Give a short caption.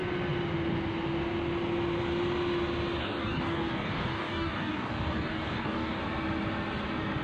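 Heavy-machinery engine running steadily.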